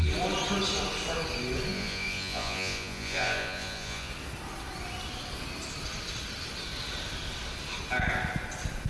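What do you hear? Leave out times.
Indistinct voices of other people talking over the steady background of electric RC short-course trucks running on an indoor clay track.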